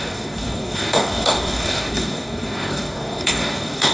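Metal fork clicking against a ceramic bowl while eating: two light clicks about a second in, then three more near the end.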